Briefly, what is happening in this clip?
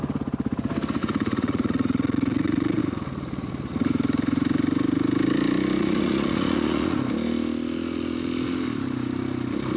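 Dirt bike engine running as it is ridden, its pitch rising and falling with the throttle.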